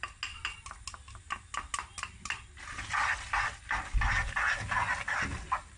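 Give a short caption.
Utensils clicking and scraping against a frying pan and a small glass bowl as beaten egg yolks are scraped out and stirred into tagliolini, with irregular sharp clinks throughout and two longer stretches of busier stirring.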